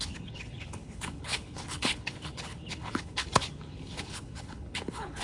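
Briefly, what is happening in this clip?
Tennis rally on an outdoor hard court.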